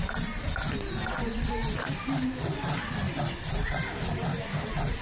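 Stone muller rubbed back and forth over a textured stone grinding slab (sil-batta), crushing dry spice seeds: a rhythmic stone-on-stone scraping grind at about three to four strokes a second.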